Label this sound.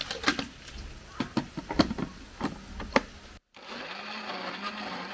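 blender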